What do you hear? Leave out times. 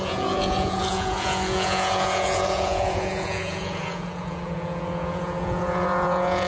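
Vintage Alfa Romeo race cars running at racing speed through a corner one after another.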